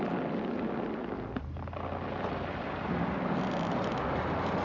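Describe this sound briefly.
Ram pickup truck with a plow blade pushing snow: the engine hums under a steady rush of wind and scraping snow.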